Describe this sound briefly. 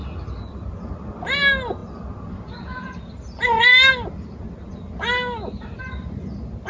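Young female white calico cat in heat, calling over and over.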